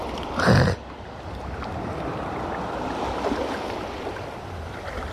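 Small waves washing and breaking on the shoreline, with wind on the microphone. About half a second in there is one brief, loud burst.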